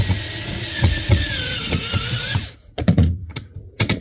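Cordless drill-driver running on a seat screw for about three seconds, its whine sinking in pitch under load before it stops; then several sharp clicks and knocks of small metal parts.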